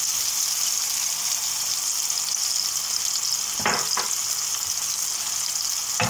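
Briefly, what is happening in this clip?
Green peppers, tomato slices and eggs frying in oil in a pan, a steady sizzle. A few sharp clicks stand out.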